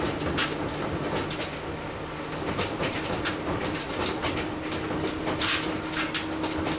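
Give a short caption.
Ohmi Railway 800-series electric train running, heard from inside motor car MoHa 1809: a steady rumble of running noise, with the wheels clacking over rail joints now and then, often in pairs.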